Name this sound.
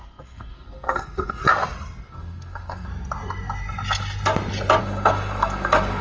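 oil filter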